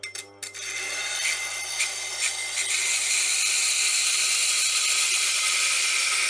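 Knife blade being ground on the coarse 80-grit wheel of a wet grinder, held in a jig clamp: a steady rasping hiss that builds up about a second in, over the low hum of the grinder's motor. A few light clicks at the start as the blade is set on the wheel.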